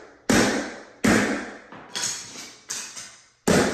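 Tack strip cutters tapping a short piece of wooden carpet tack strip laid on ceramic tile: five sharp knocks a little under a second apart, each with a short ring. The blows drive protruding nails back into the strip so it lies flat on the tile.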